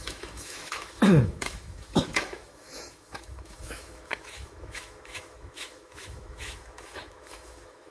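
Fishing rods and tackle being handled: a loud scraping slide that falls in pitch about half a second in, a sharp knock a second later, then light clicks and taps of rod parts.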